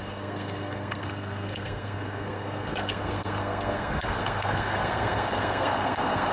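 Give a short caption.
Plastic and brass irrigation fittings being handled and screwed together: scattered sharp clicks and light clinks as a brass hose-thread adapter goes onto a plastic Y strainer.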